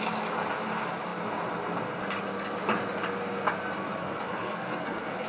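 Excavator demolishing a wood-frame house: the machine's engine runs steadily under several sharp cracks of breaking wood, with a louder crash of collapsing debris near the end.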